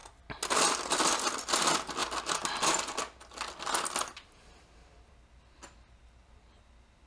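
Loose Lego pieces clattering and rattling against each other and the plastic trays as a hand rummages through a box of parts. The clatter stops about four seconds in, and two single light clicks follow.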